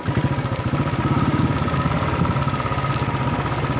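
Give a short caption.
Motorcycle engine running while riding over a rough dirt trail.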